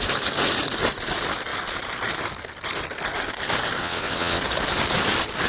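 Clear plastic packaging bag crinkling and rustling loudly as it is handled and a hand pump is pulled out of it.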